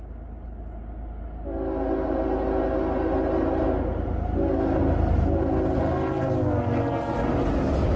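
Approaching train's locomotive horn sounding a chord of several notes, starting loud about one and a half seconds in over a rising rumble, held long and then blown again in shorter blasts, its pitch dropping near the end as the locomotive reaches the camera. The rushing rumble of the passing train takes over after the horn stops.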